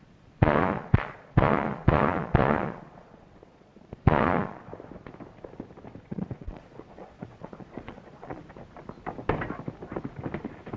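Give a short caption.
Pistol gunshots on an old film soundtrack.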